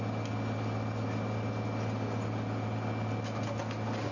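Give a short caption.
Excavator diesel engine and hydraulics running steadily under load, a low even hum, as the boom presses its attachment down into a cut in the marble.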